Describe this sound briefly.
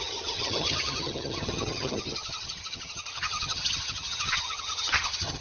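Electric RC scale crawler driving through wet mud: the high whine of its motor and gearbox rises and falls with the throttle, over the noise of the tyres working through the mud.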